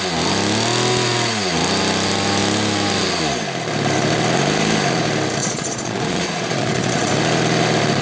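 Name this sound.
brushcutter engine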